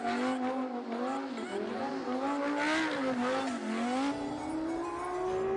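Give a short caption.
Audi R8's engine revving hard during a tire-smoking burnout. Its pitch wavers up and down.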